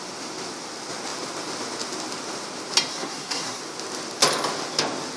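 Metal ladle stirring chicken stew in a large aluminium pot, knocking sharply against the pot four times in the second half, over a steady background roar.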